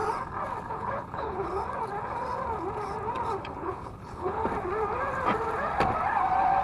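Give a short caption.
Axial SCX10 II RC crawler's electric motor and geared drivetrain whining as it crawls, the pitch wavering up and down with the throttle.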